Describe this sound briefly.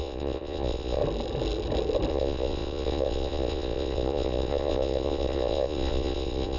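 Road bicycle climbing on asphalt, heard through a handlebar-mounted camera: a steady rolling rumble with light, irregular rattling.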